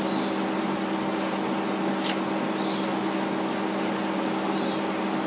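Steady low hum over an even hiss, with a single faint click about two seconds in.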